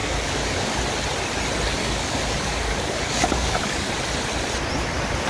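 Steady outdoor background hiss, with a few light knife clicks as taro is cut, about three seconds in and again near the end.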